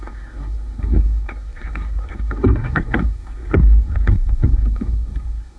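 Water slapping and splashing against a paddle ski's hull on the open sea, with a heavy, uneven rumble of wind buffeting the microphone. Two sharp knocks about two and a half and three and a half seconds in.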